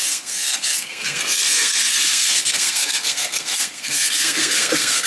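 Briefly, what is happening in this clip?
Cloth rag rubbing over a chalk-painted, waxed wooden tabletop, wiping off the excess dark wax.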